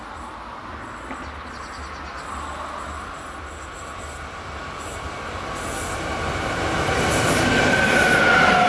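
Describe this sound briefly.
Freight train of tank wagons passing at speed.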